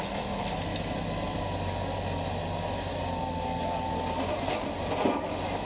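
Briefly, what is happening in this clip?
Diesel engine of a demolition excavator running steadily under load, with a few sharp knocks of the crusher against masonry and debris.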